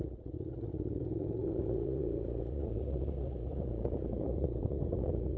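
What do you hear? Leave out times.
Honda NC700 parallel-twin motorcycle engine running under way on a gravel track, its pitch rising and falling with the throttle, with clattering over the rough surface.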